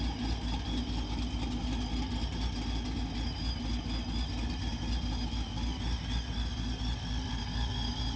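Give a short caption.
Engine of a TorqStorm-supercharged Ram 1500 idling steadily, with a high whine that wavers slightly in pitch above the low rumble.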